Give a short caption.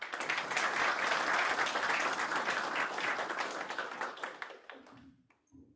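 Audience applauding.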